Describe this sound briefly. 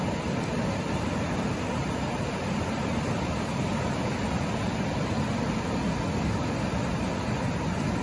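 Ocean surf: a steady, deep rush of waves breaking offshore, with shallow water washing across the sand and around the rocks.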